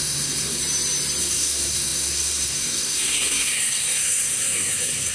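Street background noise with a motor vehicle's engine hum fading away, then a quick run of sharp clicks near the end.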